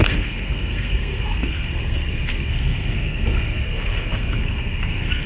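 A single sharp thud about a quarter of a second in: feet landing from a parkour jump. Under it a steady high-pitched insect drone, with a few short bird chirps.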